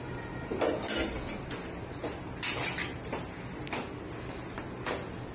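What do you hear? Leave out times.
Irregular metal clinks and clanks, about a dozen, from metal parts and tools being handled while a stove is being fitted, over a steady low hiss.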